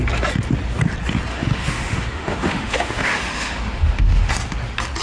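Roller hockey play: irregular sharp clacks and knocks of sticks and puck, with a low rumble about four seconds in.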